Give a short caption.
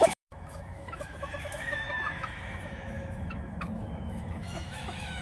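Gamefowl chickens clucking and calling.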